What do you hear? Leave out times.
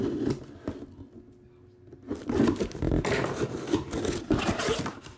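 A cardboard shipping box being opened and unpacked by hand: rustling and scraping of cardboard and packing tape, broken by thunks as boxed items are set down on the table. The handling comes in bursts.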